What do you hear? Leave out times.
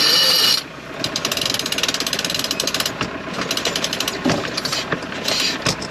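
A sailing yacht's deck gear ratcheting.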